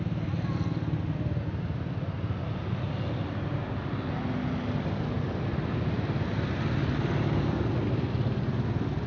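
Street traffic: motorcycles and cars passing one after another, a continuous mix of engine and tyre noise.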